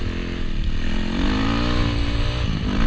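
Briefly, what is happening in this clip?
Honda CRF250R dirt bike's single-cylinder four-stroke engine being ridden along a gravel trail, its pitch rising and falling again and again as the throttle is worked.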